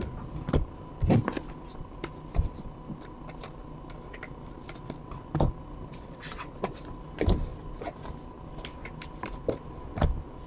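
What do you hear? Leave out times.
Scattered faint clicks and taps, a dozen or so at irregular intervals, over quiet room tone with a faint steady high hum.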